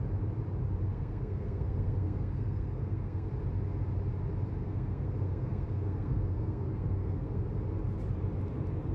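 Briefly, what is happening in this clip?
Steady low rumble of a car driving along the road: engine and tyre noise.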